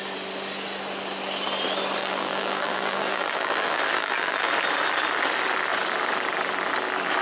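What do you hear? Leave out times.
Radio-controlled Power Wheels Ford F-150 ride-on toy truck driving on concrete: its plastic wheels and drive train rattle and its electric drive motors give a faint high whine.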